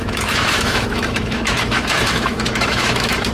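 Frozen sweet corn kernels being shaken out of a plastic bag into a pot of boiling water: irregular crackles and plops, with the plastic bag crinkling.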